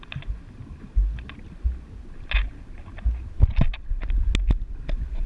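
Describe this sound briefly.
Underwater sound from a camera in its waterproof housing, moved through shallow seawater: muffled rushing and sloshing water with a low rumble.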